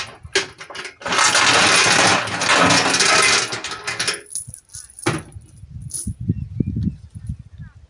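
A metal chain clinking, then rattling and dragging noisily against a rusty steel drum for about three seconds, with a sharp clank or two after it. Then only a low, uneven rumble.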